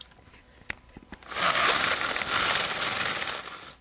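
Loud rushing noise close against the camcorder's microphone, lasting about two and a half seconds after a few light clicks.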